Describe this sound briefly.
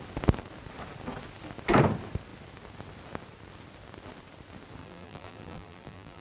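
Steady hiss of an old film soundtrack.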